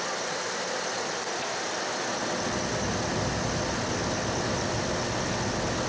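MAN TGX 680's V8 diesel engine idling steadily with a constant hiss over it; a deeper low rumble fills in about two and a half seconds in.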